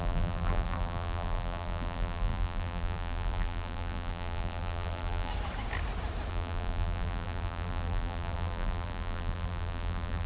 sheep, wild geese, ducks, barking dogs and other busy animals
the city, the country & me: march 5, 2013
5 March, 19:14